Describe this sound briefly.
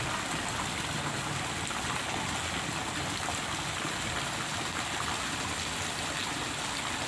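Steady rushing and lapping of swimming-pool water around a swimmer moving slowly through it.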